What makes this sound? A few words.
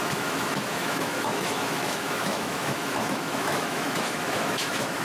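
knocking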